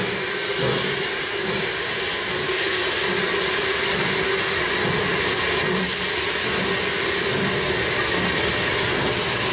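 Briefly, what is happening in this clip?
Steam tank locomotive No. 30587, a Victorian Beattie well tank, chuffing as it pulls a train out through an underground station.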